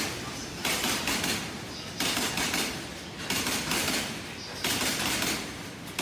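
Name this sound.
freight train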